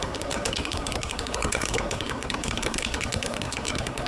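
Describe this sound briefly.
Fast, continuous typing on a Ducky Year of the Rat mechanical keyboard fitted with JWK Alpaca linear switches: a steady stream of quick key clacks.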